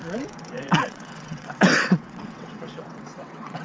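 A man's short, breathy laughs: a few brief bursts, the loudest about two seconds in.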